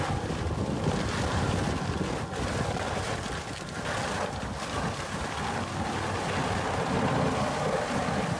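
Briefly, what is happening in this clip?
Tractor-mounted Seppi Miniforst shredder working through pruning branches and brush, its rotor chewing the wood into fine chips over the tractor's engine.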